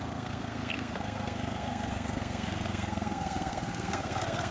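Motorcycle engine running with a steady rapid pulse, growing gradually louder.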